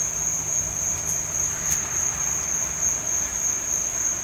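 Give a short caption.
Steady shrill trill of crickets, with the low hum of a ProVap 110 oxalic acid vaporizer running underneath as it pushes vapour into a beehive entrance to treat for varroa mites.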